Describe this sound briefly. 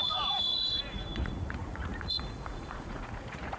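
Referee's whistle blowing for half time.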